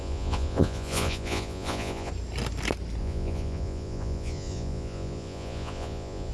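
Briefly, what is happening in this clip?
Rustling and small ticks of movement through leaf litter and undergrowth.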